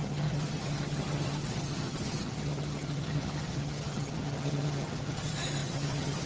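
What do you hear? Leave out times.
String beans and green chillies sizzling in a hot steel wok, with a steady hiss and the occasional scrape of a metal spatula being stirred against the pan.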